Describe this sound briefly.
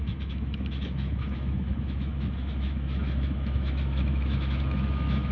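Diesel engine of a John Deere CT322 compact track loader running steadily under load while it drives with its tracks rattling. It grows louder as the machine approaches.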